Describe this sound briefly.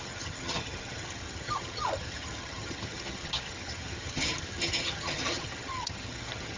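Mame shiba puppy chewing and pawing a plush toy: scattered small clicks and rustles.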